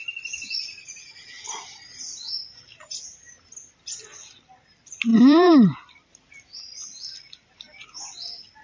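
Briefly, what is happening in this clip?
Small birds chirping and tweeting with short high calls throughout.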